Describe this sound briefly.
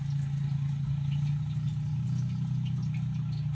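An engine running steadily, a low drone whose pitch rises and falls slightly.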